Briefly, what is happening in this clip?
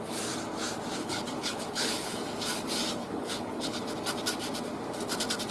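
Bristle brush scrubbing and blending oil paint on textured canvas: a soft, repeated scratching.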